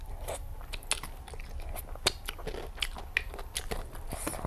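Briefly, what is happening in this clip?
Close-miked chewing and biting of food, with many irregular sharp wet mouth clicks and crunches.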